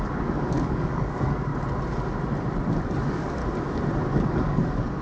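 Steady rumble of a car driving along a street, heard from inside the cabin, starting abruptly just after the start.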